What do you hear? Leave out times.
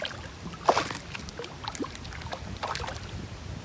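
Hooked bass splashing and thrashing at the water's surface as it is reeled to the boat, with light sloshing between the splashes.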